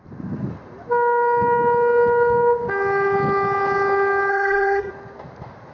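First-generation diesel multiple unit sounding its two-tone horn: a higher note for nearly two seconds, then a lower note for about two seconds, which stops sharply. Underneath is the rumble of the approaching train.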